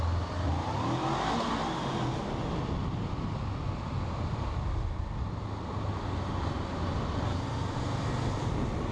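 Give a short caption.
Honda CBR500R's two-cylinder 500 cc engine running steadily as the motorcycle rides along at low speed.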